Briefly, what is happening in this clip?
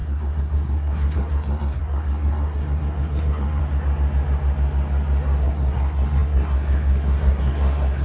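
Small diesel switcher locomotive approaching on a freight train, its engine pulsing with a steady low beat that grows gradually louder.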